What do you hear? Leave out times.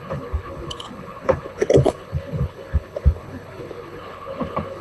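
Computer keyboard keys clicking irregularly as a command is typed.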